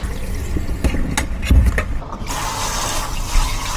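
Soaking water splashing out of a stainless steel bowl into a kitchen sink, with a few sharp knocks, the loudest a little under halfway through. From a little past halfway, a kitchen tap runs steadily into the bowl to rinse the soaked semi-dried fish.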